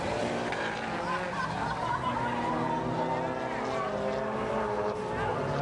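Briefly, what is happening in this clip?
Several drift cars sliding in tandem, engines revving hard with pitch rising and falling and tyres squealing through the drifts.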